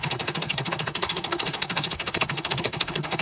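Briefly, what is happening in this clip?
Antique treadle sewing machine stitching fast and steadily during free-motion embroidery.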